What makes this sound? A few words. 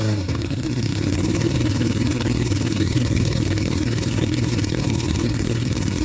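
motorcycle engine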